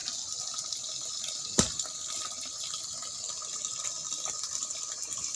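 Steady running or trickling water, with one sharp knock about one and a half seconds in.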